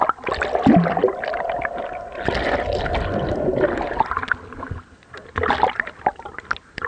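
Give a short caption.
Pool water sloshing and gurgling against a camera as it is dipped under the surface and lifted out again, in irregular gushes with muffled stretches while submerged.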